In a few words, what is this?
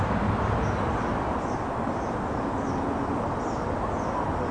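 bird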